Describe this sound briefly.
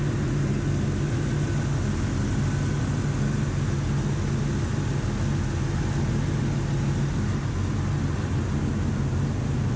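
A 1984 Chevrolet C10's mildly built 350 small-block V8 idling steadily, freshly started after long storage in a shed.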